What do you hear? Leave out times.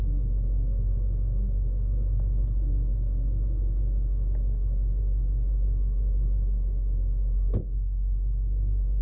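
1973 Mercedes-Benz 300SEL 4.5's V8 engine idling with a steady low rumble.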